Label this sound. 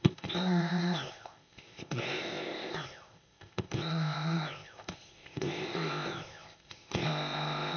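stick blender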